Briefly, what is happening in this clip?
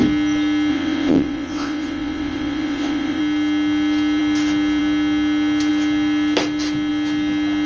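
Electric welder humming steadily throughout.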